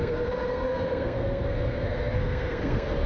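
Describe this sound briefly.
Electric go-kart motor whining under way, heard from on board the kart, its pitch slowly rising and falling with speed, over a steady low rumble of the kart running on the track.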